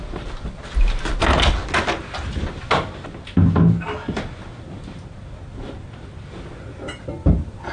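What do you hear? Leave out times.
A door being handled: a run of knocks and clicks.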